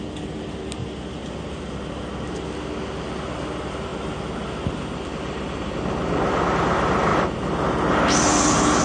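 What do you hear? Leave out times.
First Great Western High Speed Train: Mark 3 coaches running past.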